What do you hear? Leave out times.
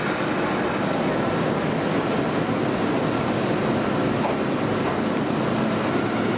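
Kintetsu limited express train running along a platform inside an underground station, a continuous rumble of wheels and motors that changes character several times.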